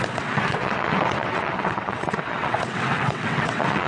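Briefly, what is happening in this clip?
Fireworks display: aerial shells launching and bursting, a rapid, irregular series of sharp bangs over a continuous noisy background.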